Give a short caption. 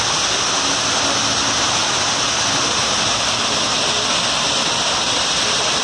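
Steady rush of running water from a small garden waterfall and stream.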